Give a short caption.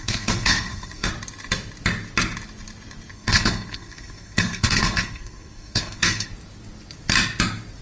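Corn cobs roasting on live charcoal fanned by hand.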